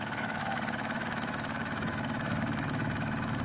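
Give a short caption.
Single-cylinder diesel engine of a two-wheel walk-behind tractor (Kubota ZT120 type) running with a fast, even beat while hauling a loaded trailer of rice sacks.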